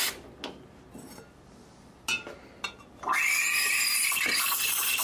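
Rocket espresso machine's steam wand: a purge hiss cuts off just after the start, a few clicks follow, then from about three seconds in a loud, steady hiss with a faint squeal as the wand steams milk in a stainless steel pitcher.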